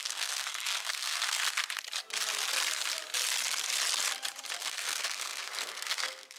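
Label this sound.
paper wrapper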